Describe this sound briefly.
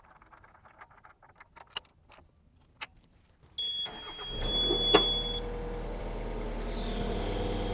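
A short high beep.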